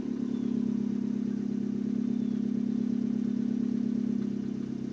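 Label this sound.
car engine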